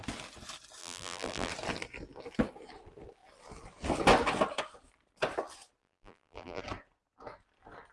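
Plastic shopping bag rustling and crinkling as it is handled and its contents taken out, in irregular bursts, loudest about four seconds in.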